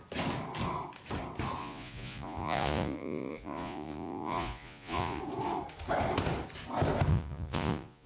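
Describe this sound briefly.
A small terrier growling and barking in rough play, while the plastic dog basket it is shoving knocks and scrapes against a wooden floor in repeated short clatters.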